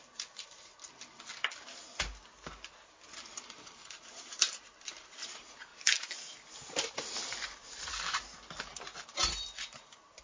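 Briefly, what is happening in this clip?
Crisp outer leaves of a white cabbage being peeled and snapped off by hand: scattered cracks, tears and crinkles.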